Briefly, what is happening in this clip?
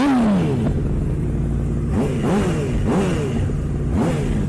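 Honda CBR600RR inline-four sport bike with a full aftermarket exhaust and an Akrapovič slip-on, revved in a series of quick throttle blips.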